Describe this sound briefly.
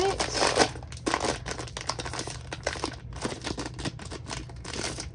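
Foil blind-box bag crinkling in the hands as it is handled and opened: a continuous run of sharp, crackly crinkles.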